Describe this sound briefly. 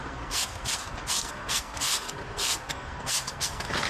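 A stiff-bristled broom sweeping dirt and leaf litter across concrete.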